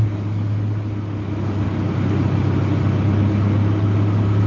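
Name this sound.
hum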